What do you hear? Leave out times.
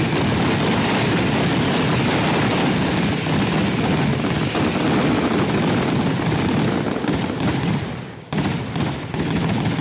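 Ground firework battery (batteria bolognese) going off.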